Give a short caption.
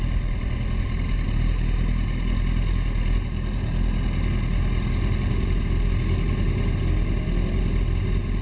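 Suzuki Hayabusa's inline-four engine running at low revs, heard close up from an onboard camera as the bike rolls slowly.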